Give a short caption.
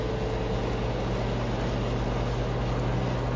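Car cabin noise while driving on a rain-soaked highway: steady hiss of tyres and spray on wet asphalt with a low engine hum.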